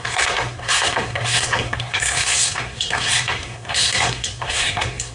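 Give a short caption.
Hand ratchet wrench clicking in short, irregular runs of strokes while tightening the front clamp nut of a slip-on exhaust muffler, with metallic clinks of the tool on the clamp.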